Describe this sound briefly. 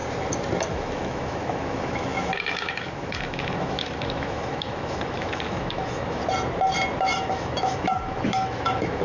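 Peanuts sizzling in ghee in a nonstick frying pan as they are stirred, just after lemon juice goes in.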